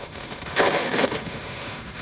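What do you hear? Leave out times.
Crusty snow crunching and scraping in a few short bursts.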